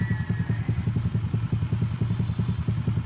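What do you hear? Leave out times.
Honda Wave S 110's single-cylinder four-stroke engine, rebuilt with a 54 kit, running bare on a test stand and given throttle by hand at the carburettor. Loud, rapid, even firing pulses.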